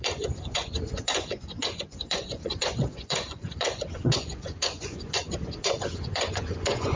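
Irregular light metallic clicks and clinks, several a second, with a couple of louder knocks, as a bolt on the Honda Grand's clutch cover is worked and tightened.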